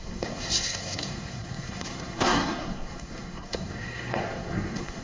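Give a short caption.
Handling noise at a lectern microphone.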